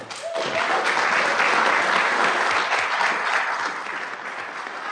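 Audience applauding, building up in the first second and tapering off toward the end.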